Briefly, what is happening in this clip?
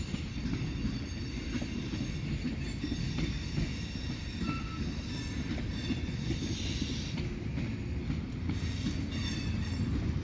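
Freight train cars rolling past with a steady rumble of wheels on rail.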